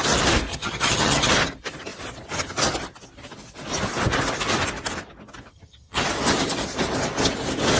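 Plastic poly mailer being torn open and crumpled by hand: rough rustling and crackling in bursts, with a short lull about five seconds in before the rustling resumes.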